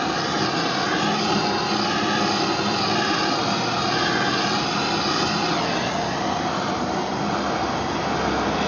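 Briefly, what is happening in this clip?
Hand-held propane torch: a few clicks.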